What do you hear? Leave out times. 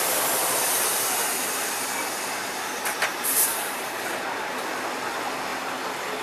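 Tatra 8x8 trial truck's diesel engine labouring under load.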